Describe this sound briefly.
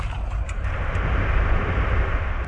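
Wind buffeting the microphone of a trike-mounted camera.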